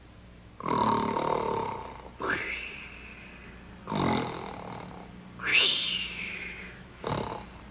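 Exaggerated comedy snoring: about five loud snores in a row, roughly a second and a half apart, some sliding up or down in pitch.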